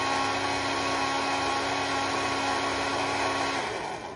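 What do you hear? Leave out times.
Countertop jug blender grinding softened tomatoes, onions and spices into a paste.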